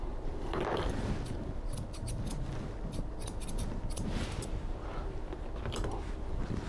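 Grooming shears snipping repeatedly through a bichon frise's face hair, a quick run of short, crisp cuts with pauses between, and a louder rustle about a second in and again near six seconds.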